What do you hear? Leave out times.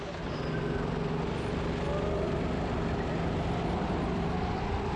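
Rental kart engine heard from onboard at racing speed, its pitch climbing along the straights and dropping briefly several times as the driver lifts for corners.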